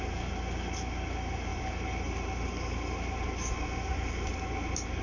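A steady machine hum with hiss, like a room air conditioner or fan running, with three faint soft taps as oracle cards are shifted in the hand.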